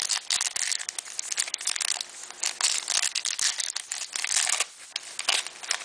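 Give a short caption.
A foil trading card pack wrapper being crinkled and torn open by hand.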